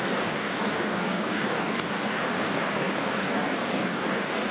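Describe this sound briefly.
Rushing river water.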